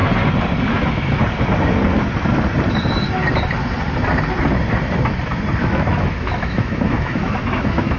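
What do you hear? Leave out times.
LMS Ivatt Class 4MT 2-6-0 steam locomotive 43106 hauling a goods train past, a steady rumble of engine and wagons.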